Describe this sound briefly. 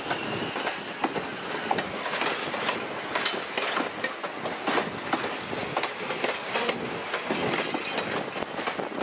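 Arcade & Attica #18, a 2-8-0 Consolidation steam locomotive, running past with its train.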